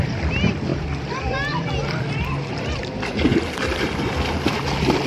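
Shallow sea water sloshing and splashing close to the microphone, with irregular splashes of swimmers in the second half. Distant voices, children's among them, carry over the water.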